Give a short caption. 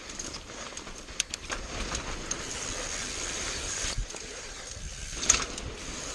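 Mountain bike riding fast down a dirt and gravel trail: tyres rolling over dirt, the bike rattling with sharp knocks over bumps and jumps, and wind rushing over the camera microphone as a deep rumble that swells and fades.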